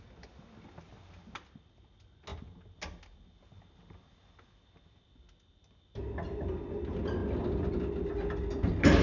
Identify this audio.
Sound effects > Other mechanisms, engines, machines
MACHElev-XY Zoom H4e Elevator in the house SoAM Sound of Solid and Gaseous Pt 1 Elevators
doors, opening, contact, lift, button, elevator